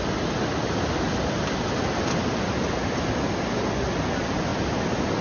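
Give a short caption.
Steady rush of a silt-grey mountain stream flowing over rocks.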